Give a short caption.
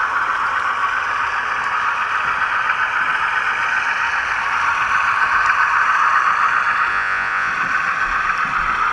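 HO-scale model train running along the layout: a steady whir of the small electric motor and gearing with wheel-on-rail rattle, the whine drifting slightly up and down in pitch as the speed varies, heard close up from a camera riding on the train.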